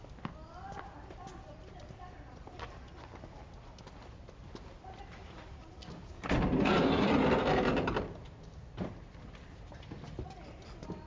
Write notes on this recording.
Small village, In the vicinity of the temple, Zoom H2n MS +XY